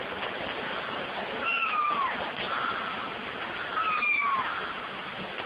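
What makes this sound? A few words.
cat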